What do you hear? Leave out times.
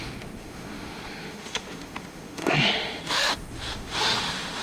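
Rubber coupler and plastic intake tube rubbing and scraping as they are worked together by hand, in a handful of short scrapes.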